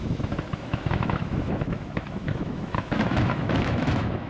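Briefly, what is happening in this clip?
Aerial fireworks shells launching and bursting in rapid succession: a continuous run of booms and crackles with no real pause.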